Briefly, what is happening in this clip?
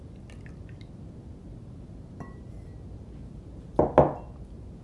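Knife and fork cutting a scone on a ceramic plate: scattered clinks and scrapes of metal cutlery on the plate.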